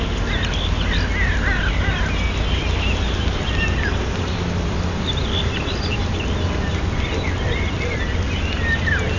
seems the crows became a bit nervous about the recordist's presence.
(SD702, Audio Technica BP4025)
Storkau, Germany, 19 May